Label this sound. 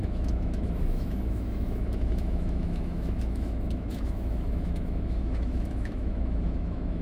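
bus engine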